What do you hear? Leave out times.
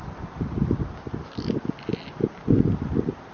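Wind buffeting the microphone in irregular gusts.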